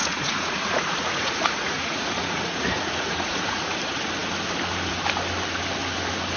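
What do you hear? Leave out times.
Small forest stream pouring over a low rocky waterfall: a steady rush and splash of water.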